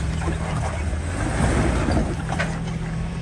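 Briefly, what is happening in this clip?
Jeep Wrangler engine running steadily at low crawl speed under load while climbing a rock slab, with wind on the microphone.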